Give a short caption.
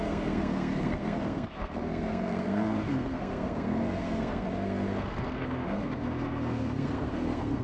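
Yamaha WR450F four-stroke single-cylinder dirt bike engine running hard under the rider, its pitch repeatedly rising and falling as the throttle is opened and closed through the gears.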